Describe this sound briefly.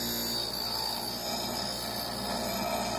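Bench grinder wheel grinding rust off a piece of cut steel plate.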